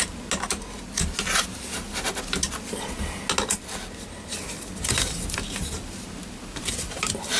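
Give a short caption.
Light metal clicks and clinks of an Allen key working stainless socket-head bolts into a lathe chuck's backplate by hand, with hex keys and loose bolts handled on a wooden board. A few duller knocks stand out.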